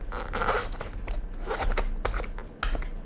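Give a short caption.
A metal tool scraping and clicking against the edge of a stainless steel watch case back as it is pried open, with handling knocks.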